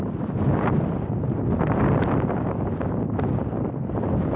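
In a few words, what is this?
wind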